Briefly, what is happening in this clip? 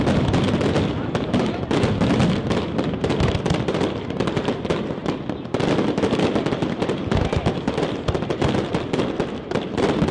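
Aerial fireworks display: a dense, unbroken stream of sharp crackling pops and bangs as shells and crackling stars burst overhead.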